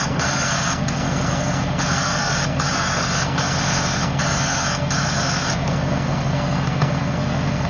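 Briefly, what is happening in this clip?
Loud FM radio static hissing from the repaired active speaker's MP3/FM radio module, with a low steady hum underneath.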